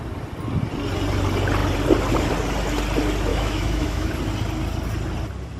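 Shallow pond water swishing and trickling as a cast net is drawn in through it, with a faint steady low hum underneath. The water noise drops away near the end as the net reaches the hands.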